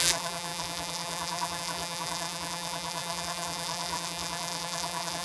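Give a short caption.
Ultra-quiet oil-free air compressor's motor-pump running with a low hum.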